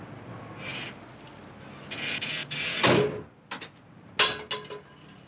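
Car hood slammed shut: a loud metal thud about two and a half seconds in and a second one about a second and a half later, each with a short ring, after lighter clattering under the hood.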